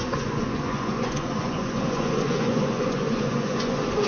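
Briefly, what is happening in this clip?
Empty railroad flatcars rolling slowly past, their steel wheels on the rails making a steady rumble with scattered light clicks that grows slightly louder as they come by.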